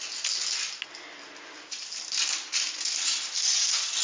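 Small bell on a feather wand cat toy jingling as the toy is jerked about and batted by cats: a short burst early on, then longer jingling from about two seconds in.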